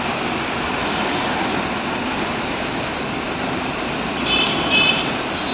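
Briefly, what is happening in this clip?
Steady hum of slow, jammed road traffic on a mountain highway, engines of cars, buses and trucks running.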